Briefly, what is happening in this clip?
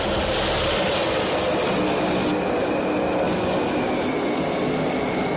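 A tightly packed field of NASCAR Cup Series V8 stock cars running flat out past the grandstand.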